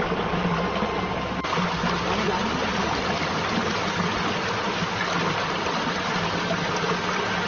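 Shallow stream flowing steadily over rocks and pebbles close by, a continuous splashing trickle.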